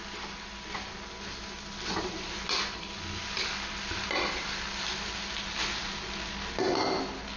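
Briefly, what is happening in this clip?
Egg fried rice sizzling in a stainless steel pan as it is stirred with a metal spatula.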